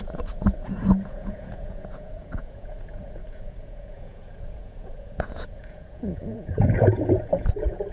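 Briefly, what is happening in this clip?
Muffled underwater sound in a swimming pool, picked up by an action camera in its waterproof housing.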